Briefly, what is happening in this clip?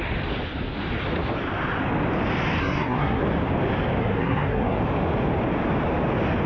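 Water rushing and splashing right at an action camera on a surfboard as the surfer paddles into and rides a wave, with wind noise on the microphone.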